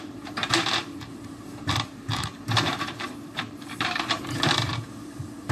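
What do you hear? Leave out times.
JCB backhoe loader's diesel engine running steadily under load while its rear bucket scrapes into and breaks a hard rock bank.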